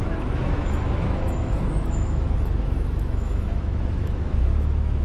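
City street traffic: a steady wash of motor vehicle noise with a deep engine rumble that grows louder about four and a half seconds in.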